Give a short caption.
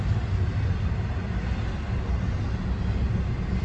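Florida East Coast Railway intermodal freight cars rolling past: a steady low rumble of wheels on rail, with a lighter hiss of rail noise above it.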